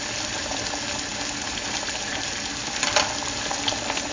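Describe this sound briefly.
Water at a rolling boil in a stainless steel saucepan on a gas burner, bubbling steadily.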